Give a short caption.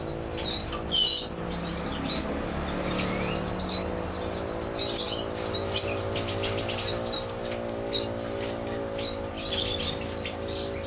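European goldfinches calling in an aviary: many short chirps and twittering notes.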